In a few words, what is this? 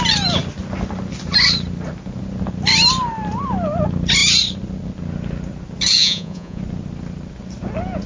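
kitten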